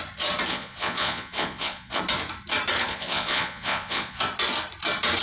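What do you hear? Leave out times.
Shop press being pumped by hand.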